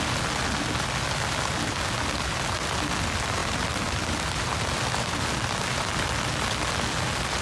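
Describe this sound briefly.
Steady rain pattering on a Luxe Twinpeak tent's fabric, heard from inside the tent, with faint ticks of single drops scattered through it.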